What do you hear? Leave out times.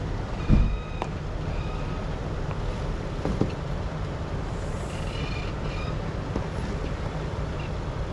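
Off-road vehicle engine running with a steady low rumble.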